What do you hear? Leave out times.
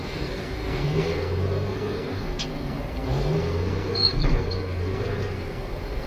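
Tugmaster terminal tractor's engine heard from inside the cab, revving up and dropping back in short repeated rises.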